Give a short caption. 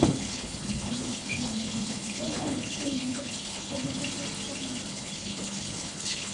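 Steady hiss like running water.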